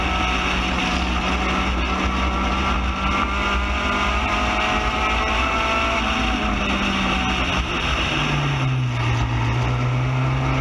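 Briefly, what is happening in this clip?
Onboard sound of a Spec Racer Ford GEN3's four-cylinder engine running at high revs, with wind rush over the open cockpit.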